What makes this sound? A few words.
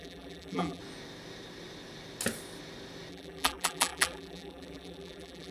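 e-primer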